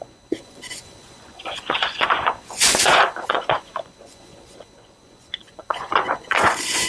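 Paper handled and slid across a document camera's stage, with two louder rustling scrapes about two and a half and six and a half seconds in.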